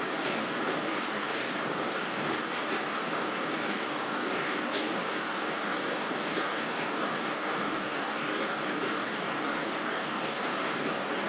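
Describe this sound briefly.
Reeves sawmill running steadily: the spinning circular head saw and its drive and carriage machinery make a continuous mechanical hum with steady tones.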